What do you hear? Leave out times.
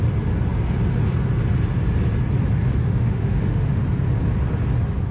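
Steady road noise heard inside a car cruising at motorway speed: a continuous low drone of engine and tyres.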